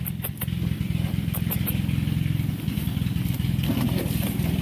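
An engine idling steadily with a low, even hum, with a few light sharp clicks over it.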